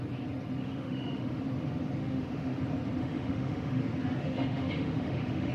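A steady low rumble of background noise with faint voices in it.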